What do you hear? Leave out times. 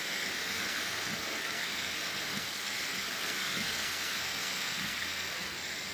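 Loud, steady rush of whirlwind wind and heavy driving rain during a puting beliung (small tornado).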